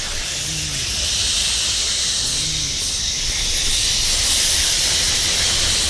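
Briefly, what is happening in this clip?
A chorus of human voices imitating insects.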